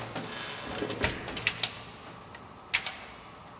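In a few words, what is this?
polisher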